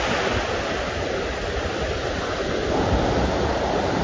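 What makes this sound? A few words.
ocean waves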